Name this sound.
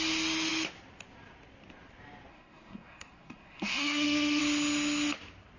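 cordless drill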